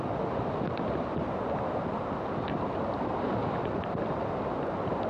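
River water lapping and flowing close to the microphone, with wind on the microphone, and a few small sharp clicks or splashes about a second in and again around three and four seconds.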